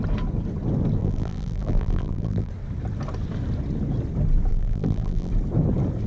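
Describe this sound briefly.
Wind buffeting the microphone and water swishing and lapping along the hull of a Yamaha 24 sailboat moving slowly in light wind, rising and falling in gusts.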